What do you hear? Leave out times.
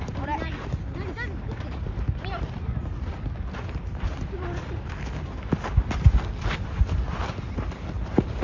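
Children's voices calling out across an outdoor soccer pitch.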